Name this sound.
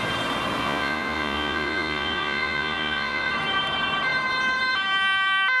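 ambulance siren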